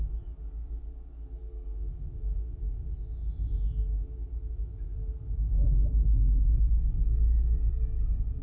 in the Forest Garden - tripod ladder
Strong winds ebb and flow through the Forest Garden caught in the Japanese tripod ladder, school children in the playground, Chaffinch, Blackbird and House Sparrows, vehicles rush past on the lane.
25 February 2022, 11:23